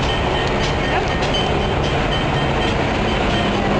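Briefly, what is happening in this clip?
Loud, steady rumble of passing road traffic, with a few faint high tones and light clicks on top.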